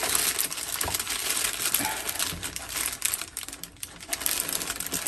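Plastic packaging bag crinkling as it is handled, a scatter of small crackles and clicks.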